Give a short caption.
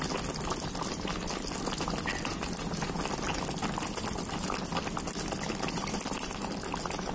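Creamy butter chicken gravy simmering in a pan, bubbling steadily with many small irregular pops and spits.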